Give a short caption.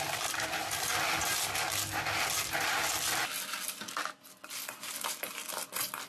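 Dry chocolate-coated cereal flakes rustling and pattering as they are tipped from a plastic bowl into a steel bowl of melted chocolate.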